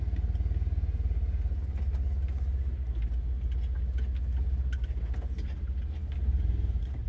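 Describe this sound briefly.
Engine of a side-by-side utility vehicle running steadily as it drives a rough trail, a continuous low drone with scattered rattles and clatter from the vehicle.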